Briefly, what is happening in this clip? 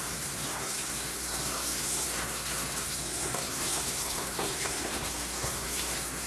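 Water spraying steadily from a hand-held hose nozzle onto a dog's coat and splashing into a bathtub, as the dog is wetted down for a bath.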